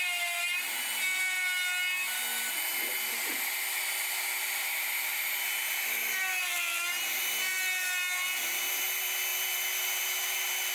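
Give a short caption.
Bosch Colt palm router on a CNC Mogul machine, spinning a quarter-inch two-flute bit as it mills pockets in bamboo plywood.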